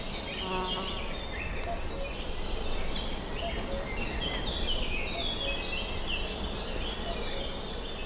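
Honeybees buzzing around a hive entrance, one passing close about half a second in, with birds chirping in quick, short falling notes throughout.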